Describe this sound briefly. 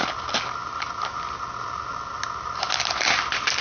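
The lid of an instant ramen bowl being peeled off and the plastic seasoning packets inside crinkling as they are handled, in several bursts of crackling with pauses between, over a faint steady hum.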